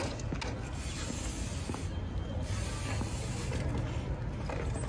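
Street trials bike hopping and balancing on a concrete ledge: scattered knocks and clicks of tyres and bike on concrete, then a sharper, louder knock near the end as the bike lands the drop.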